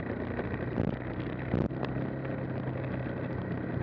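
KTM 390 Adventure's single-cylinder engine running at a steady, low level while the bike is ridden along a dirt lane, with a faint knock or two about one and two seconds in.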